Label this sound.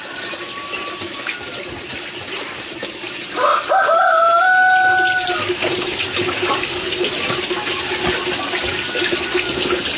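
rooster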